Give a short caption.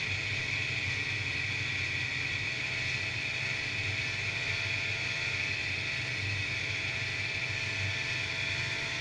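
1986 Polaris Indy Trail 488 snowmobile's fan-cooled two-stroke twin running steadily at trail cruising speed, with track and wind noise over the engine.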